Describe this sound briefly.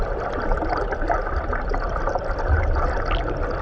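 Pool water churned by front-crawl swimmers, heard from underwater through the camera's housing: a steady muffled rush and bubbling, with scattered faint clicks and a few low thuds.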